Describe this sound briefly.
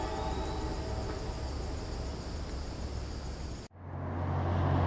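Diesel freight locomotives, a pair of GE Dash 8s and an EMD Dash 2, approaching under power with a loaded train: a steady low engine drone with an even pulsing beat.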